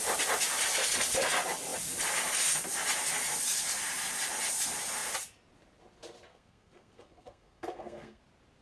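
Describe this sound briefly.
Compressed-air blow gun on a coiled air hose blowing a hissing jet of air in two long blasts.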